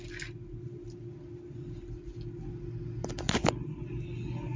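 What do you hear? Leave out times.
Plastic-wrapped card boxes being handled.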